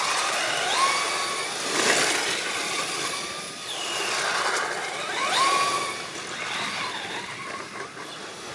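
Traxxas Slash 4x4 VXL RC truck driving, its brushless electric motor whining up in pitch several times as it accelerates, over a steady hiss of tyre and ground noise.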